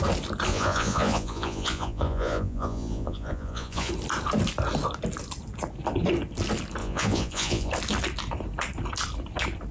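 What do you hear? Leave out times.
Close-miked eating sounds: wet, clicking chewing and biting of chicken and rice in gravy, mixed with the squish of rice and gravy being squeezed by hand.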